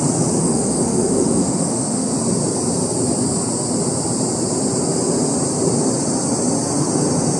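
Steady outdoor background noise: a low rumble under a strong, steady high-pitched hiss, with no train passing. It drops suddenly to a much quieter hiss about seven seconds in.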